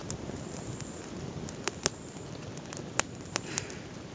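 Small fire of dry twigs crackling, with a scattering of sharp pops, most of them in the second half.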